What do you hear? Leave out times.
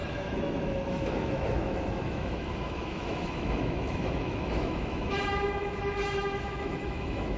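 A New York City 7 train subway running past the platform: a steady rumble of wheels on rail.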